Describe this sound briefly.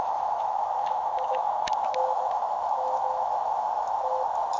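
A weak Morse code signal on a shortwave amateur radio receiver: a faint keyed tone in dots and dashes under steady band hiss through a narrow CW filter.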